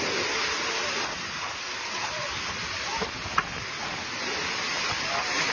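Storm-surge seawater washing through a flooded alley, a steady rush of water. A single short knock sounds a little past halfway.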